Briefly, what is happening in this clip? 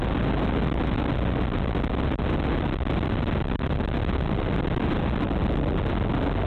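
Go-kart engine running hard, heard loud and steady from a camera mounted on the kart, with a rough mechanical drone.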